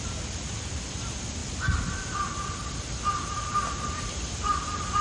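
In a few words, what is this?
crow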